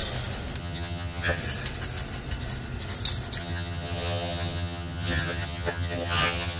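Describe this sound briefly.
A seasoning shaker shaken over a chicken, giving a few short grainy rattles, over a steady low rumble.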